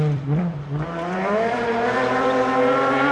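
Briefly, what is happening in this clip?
Rally cars driving flat out on a gravel stage, one after another. Each engine revs hard, its pitch climbing and dropping through gear changes, and grows loud as the car goes by before fading away.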